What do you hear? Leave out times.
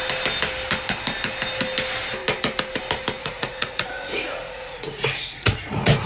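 Fingertips patting makeup into the skin of the face.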